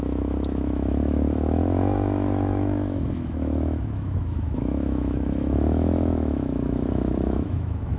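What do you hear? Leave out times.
Honda XR125 single-cylinder four-stroke engine running under load on a dirt trail, the revs rising and falling with the throttle.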